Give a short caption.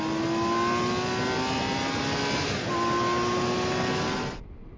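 BMW K1600 GTL's inline-six engine revving.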